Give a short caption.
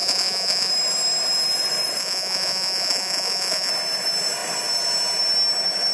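Aérospatiale SA 315B Lama helicopter running on the ground, its Turbomeca Artouste turboshaft giving a loud, steady turbine noise with a high whine that rises slowly in pitch, rotor turning.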